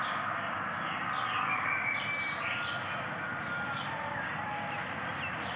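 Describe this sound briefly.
Birds chirping and calling over a steady outdoor hiss, with many short chirps and brief whistled notes scattered through.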